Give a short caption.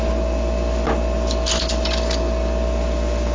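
Plastic Gunpla model-kit runners clicking and clattering lightly against each other as they are laid down on a towel, a scattering of sharp ticks over a steady faint hum.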